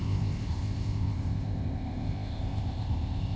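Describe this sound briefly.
SANY SY75C excavator's diesel engine running steadily, a constant low drone that holds even throughout, with a couple of faint clicks.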